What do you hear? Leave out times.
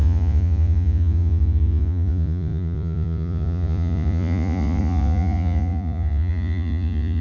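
Classic cars' engines running loudly as the cars drive slowly past one after another, a deep, steady exhaust note.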